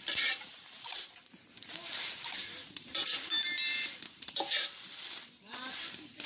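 Perforated metal spoon scraping and clattering against a large iron wok as dried red chillies are stirred over the heat, with sizzling. Midway, a brief high metallic ring.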